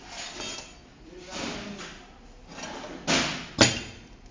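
Metal rolling-shutter gearbox parts being handled on a steel base plate: a few knocks and clanks, with one sharp metal knock about three and a half seconds in, the loudest.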